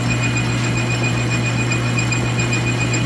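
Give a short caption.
South Bend 9-inch metal lathe running under power feed as a round-nose tool takes a smooth turning cut along a metal test bar held between centers.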